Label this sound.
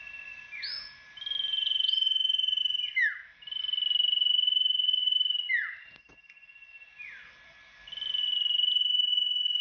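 songbird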